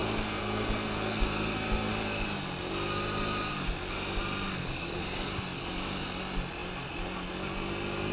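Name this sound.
ATV engine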